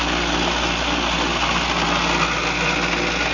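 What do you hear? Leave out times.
A homemade shaker box deck running, with a steady mechanical hum and rattle from the vibrating deck and the hiss and splash of water spraying from a PVC spray bar onto gravel on the classifier screen.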